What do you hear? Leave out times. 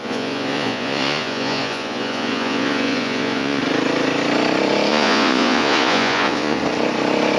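Enduro dirt bike engine ticking over.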